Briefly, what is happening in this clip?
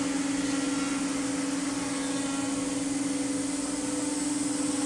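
Multicam MG205 CNC router running, a steady machine hum on one unchanging pitch.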